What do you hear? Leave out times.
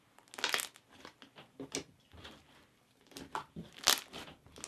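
Silver glitter slime being squished and kneaded by hand against a table, giving a run of irregular crackles and squishes.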